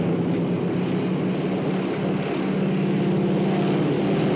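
Curtiss P-40 Warhawk fighters' V-12 piston engines running with propellers turning, a loud, steady drone as the planes roll along the ground.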